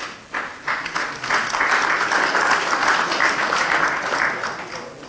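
Audience applause: a few single claps, swelling about half a second in into dense clapping, which dies away near the end.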